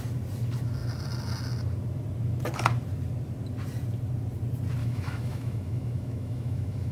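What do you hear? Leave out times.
Hand-stitching leather with a curved harness needle: thread drawn through the stitching holes with a brief zipping hiss, and a few short scrapes and ticks of the needle, over a steady low hum.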